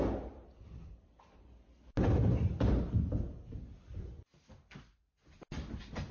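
Thumps and knocks of a person throwing himself down onto a hardwood floor, the loudest a sudden heavy thud about two seconds in. A softer thump near the end as he lands on a bed.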